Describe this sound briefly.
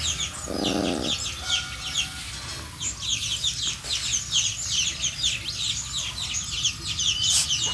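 Many small birds chirping in a dense, rapid, high chatter.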